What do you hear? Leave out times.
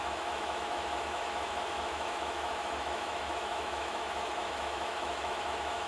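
Film projector running: a steady mechanical whir with hiss and a low flutter, unchanging throughout.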